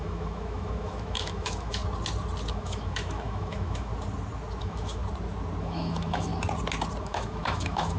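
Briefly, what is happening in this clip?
Tarot cards being shuffled and handled.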